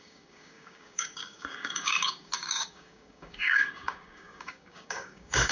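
Metal spoon clinking and scraping against a small glass jar and the tagine dish while oily sun-dried tomatoes are spooned out, a scatter of light taps and scrapes with a louder clatter of clicks near the end.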